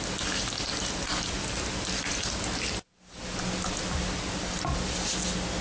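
Silicone spatula spreading and pressing a wet mix of grated zucchini and potato in beaten egg in a glass baking dish: soft squishing with scattered small clicks and taps. It drops out for a moment about three seconds in and again near the end.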